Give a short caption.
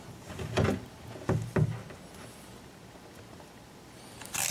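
Hands rubbing and pressing strips of tape down onto the glazed back of a large porcelain platter: a few short rustles and scrapes.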